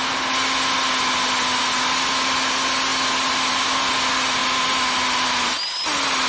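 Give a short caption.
Milwaukee 18-volt half-inch cordless hammer drill boring a hole through concrete.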